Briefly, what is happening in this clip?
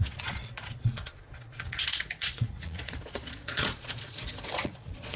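Clear plastic wrapping being slit and peeled off a wooden cutting board: scattered crinkling and rustling mixed with sharp clicks and taps.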